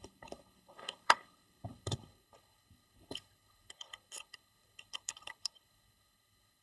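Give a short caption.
Scattered metallic clicks and clinks of steel parts and tools being handled on a Honda Tact AB07 scooter's aluminium crankcase as its kick-start mechanism is fitted.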